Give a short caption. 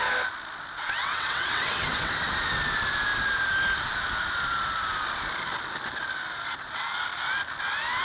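Castle 1717 brushless motor in a Traxxas Slash 4x4 RC car whining at high speed on 6S power, heard from a camera mounted on the car, over loud tire and road noise.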